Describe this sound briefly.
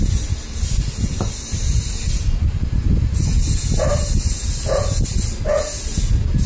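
Close eating sounds: fingers working rice on a banana leaf and chewing, over a steady hiss.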